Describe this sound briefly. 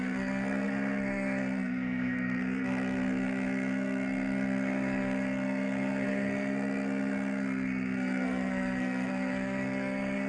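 Triumph Street Triple R's three-cylinder engine running hard at high revs on track.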